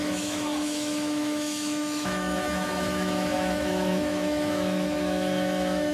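CNC router spindle running with a steady whine while its V-bit carves a pattern into MDF. Several machine tones underneath switch on and off as the head moves, and the mix changes about two seconds in.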